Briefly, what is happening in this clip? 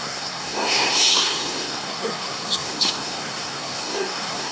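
Steady high-pitched drone of insects.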